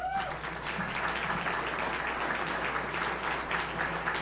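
Audience applauding, starting right away and holding steady throughout.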